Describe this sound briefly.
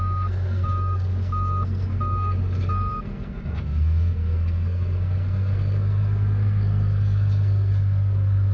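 Komatsu bulldozer's diesel engine running hard.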